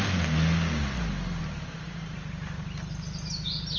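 Toyota 4Runner's engine revving up and down as the SUV crawls along a muddy forest track, then settling to a steady low run. Near the end a bird chirps a few quick falling notes.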